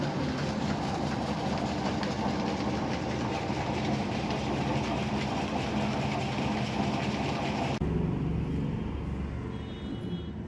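Belt-driven flour and spice mill machinery running: grinders turned by flat belts and pulleys from a line shaft, making a steady, dense mechanical noise. About seven and a half seconds in it changes abruptly to a quieter, deeper hum.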